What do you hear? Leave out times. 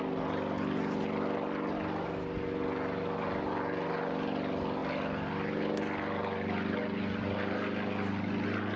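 Single-engine aerobatic propeller plane flying overhead.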